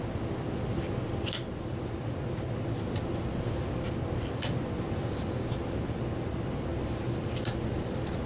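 Cardboard game cards laid down one at a time on a small stack on a wooden table: a sharp card snap about every three seconds, three in all, with a few fainter ticks between, over faint room hum.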